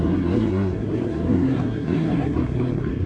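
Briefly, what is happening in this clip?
Honda TRX450R quad's single-cylinder four-stroke engine under riding load, its pitch rising and falling again and again as it revs.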